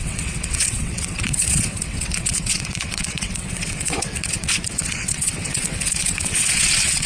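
Sporadic small clicks and crackles as a cast net is handled over a heap of freshly caught snails, the shells knocking together and the mesh rustling.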